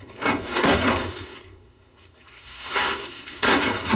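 Kitchen handling noises: one sharp knock about a second in, then a brief rustling, scraping noise near three seconds and a few more small knocks near the end.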